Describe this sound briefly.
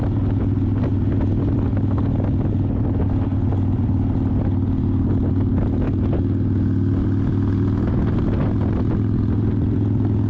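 Harley-Davidson V-twin motorcycle engine running steadily at cruising speed, with road and wind noise.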